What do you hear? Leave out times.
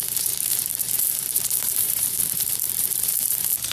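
Bacon-wrapped pieces of meat sizzling on a hot perforated steel griddle over charcoal.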